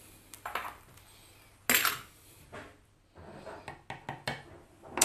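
A handful of short, light metallic clinks and scrapes as a copper Turkish coffee pot (cezve) is lifted off the copper stove's pot stand and handled. The loudest comes about one and a half seconds in, with another near the end.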